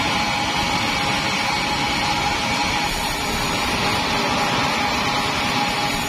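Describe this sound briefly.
Large sawmill band saw running steadily: an even hiss with a constant high tone over it, unchanging throughout.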